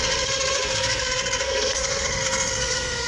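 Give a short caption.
Home-built quadcopter drone hovering overhead: a steady whine from its motors and propellers, its pitch wavering slightly as it holds position.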